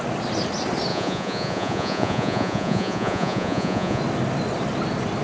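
A bird singing a quick run of short, high, arched chirps, about three a second, from about half a second in until about three and a half seconds in, over a steady rushing background noise.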